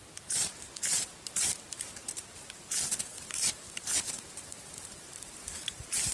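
A ferrocerium rod struck with a steel scraper to throw sparks onto fatwood tinder: about seven short, sharp scrapes, four in quick succession, then three more spaced wider with a pause before the last.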